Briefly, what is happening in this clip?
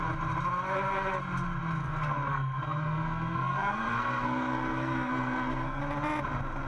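VW Polo Super 1600 rallycross car's 1.6-litre four-cylinder engine at racing revs, heard from inside the stripped cockpit.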